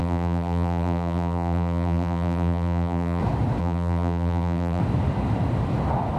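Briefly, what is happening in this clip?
Interior cabin noise of a Kyushu Shinkansen Sakura bullet train running on the line: a steady, even rumble of wheels, track and air.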